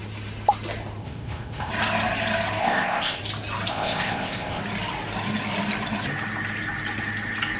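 Water running from a wall-mounted bathroom faucet into a sink basin, turned on about one and a half seconds in and then flowing steadily, with a brief tick just before.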